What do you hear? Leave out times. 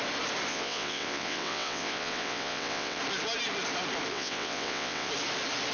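Loud, steady machine-shop din with a CNC lathe running, turning a long steel shaft. Indistinct voices mix into the noise.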